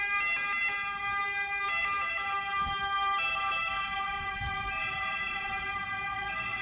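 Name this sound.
ambulance siren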